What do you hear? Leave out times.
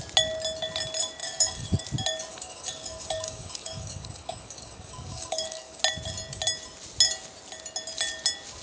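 Bells on grazing cattle clanking irregularly, the same few ringing notes struck over and over.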